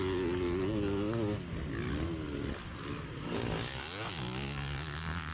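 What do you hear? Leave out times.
Motocross dirt bike engines revving hard and dropping off again and again as the bikes race around the track, the pitch climbing and falling with each throttle change.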